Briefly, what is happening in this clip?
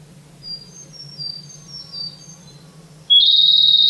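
Japanese robin singing: a few faint, short high notes.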